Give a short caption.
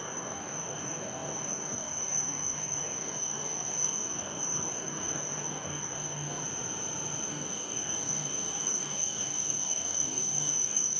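Shinkansen bullet train, a red E6 series set coupled to a green E5, pulling into the platform at low speed and growing louder as it runs past, with a steady high whine over the running noise.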